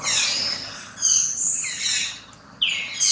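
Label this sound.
animal calls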